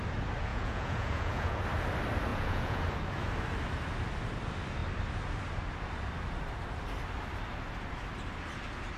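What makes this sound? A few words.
jet airliner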